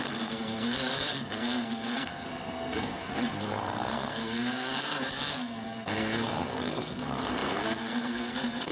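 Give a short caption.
Yamaha YZ250 two-stroke dirt bike engine being ridden hard, its pitch rising and falling again and again as the throttle is worked through the corners, with other dirt bikes running close by.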